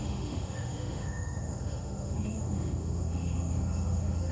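Outdoor garden ambience: insects chirring steadily, under a low steady drone that grows louder about halfway through.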